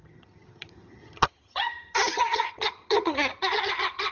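Toddler girl laughing hard in quick, high-pitched bursts, beginning about one and a half seconds in, just after a single sharp click.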